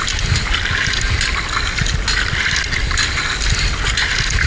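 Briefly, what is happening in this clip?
Double-bladed kayak paddle steadily dipping and splashing into calm river water, with small drips and trickles throughout over a low steady rumble.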